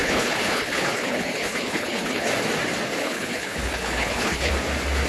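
Heavy rain falling on the roof, a steady, even rush of noise; a low rumble joins in about three and a half seconds in.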